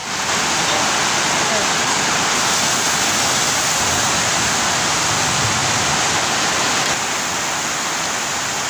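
Steady, loud hissing sizzle of ground spice paste frying in oil in a wok, dipping slightly in level about six and a half seconds in.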